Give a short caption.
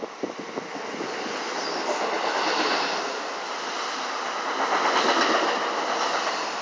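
NJ Transit bi-level push-pull train passing through the station at speed on the near track.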